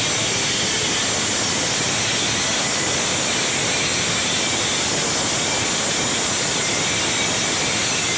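Live metal band playing at full volume, distorted electric guitar over drums, so loud on the microphone that it blurs into a dense, even roar.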